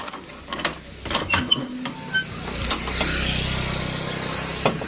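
Several sharp knocks and clicks, then a motor vehicle running close by, swelling about three seconds in and easing off slowly.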